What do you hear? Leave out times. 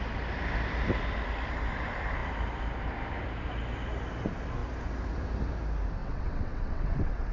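Steady road and engine rumble of a moving vehicle.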